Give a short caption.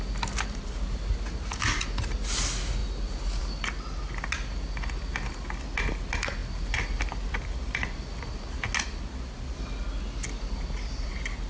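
Irregular small clicks and taps of hard plastic as an alarm clock's plastic housing and movement are handled and pressed together.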